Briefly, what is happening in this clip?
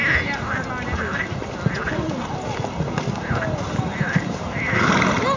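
A horse's hooves beating on a sand and gravel arena surface as it canters round a show-jumping course, with voices in the background.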